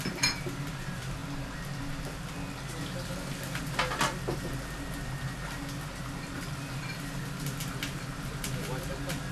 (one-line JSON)
{"title": "chome asakusa, tokyo - noodle soup restaurant", "date": "2013-11-16 17:33:00", "latitude": "35.71", "longitude": "139.80", "altitude": "10", "timezone": "Asia/Tokyo"}